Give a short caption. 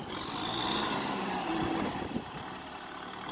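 Kubota M6040SU tractor's diesel engine working as its front blade pushes dirt.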